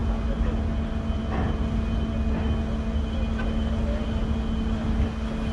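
A large car ferry's engines running under way as the ship pulls away from the quay, heard as a steady drone with a constant low hum over a deep rumble.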